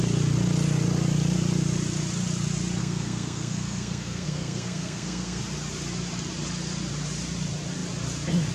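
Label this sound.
engine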